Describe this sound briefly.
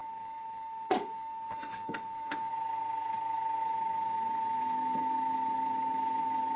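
Belt-driven mechanical forging hammer (power hammer).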